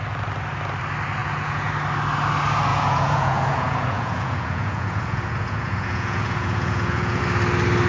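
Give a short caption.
Cars and motorcycles driving past on a highway.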